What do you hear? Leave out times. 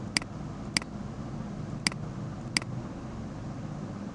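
Computer mouse clicking: six short, sharp clicks at irregular intervals over a steady background hiss and low hum.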